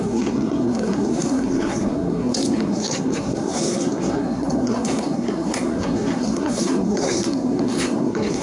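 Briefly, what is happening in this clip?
A person chewing and biting food close to the microphone, with scattered small crunches and clicks over a steady low hum.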